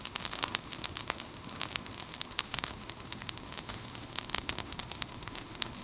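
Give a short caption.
Wood campfire crackling.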